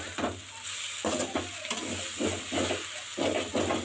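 Metal ladle stirring and scraping vermicelli and scrambled egg around a metal kadai, repeated scrapes over a steady frying sizzle.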